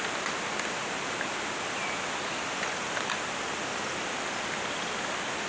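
Steady outdoor hiss, with a few faint sharp clicks and ticks, the loudest about three seconds in, and a couple of brief high chirps.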